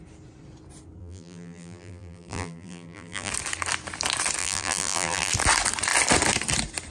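Foil wrapper of a Panini Mosaic football card pack crinkling and tearing as it is ripped open, from about three and a half seconds in until near the end. A single short tap comes just before, after a quiet stretch.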